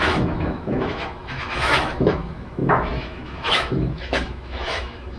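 Plastic body-filler spreader scraping soft filler across a sheet-metal panel in a run of short strokes, one or two a second.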